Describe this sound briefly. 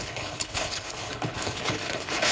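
Handling noise as leaves are gathered up: rustling with irregular clicks and knocks.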